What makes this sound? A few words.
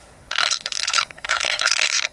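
beads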